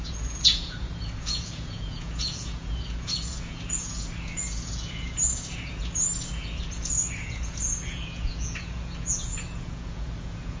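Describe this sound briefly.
A bird chirping.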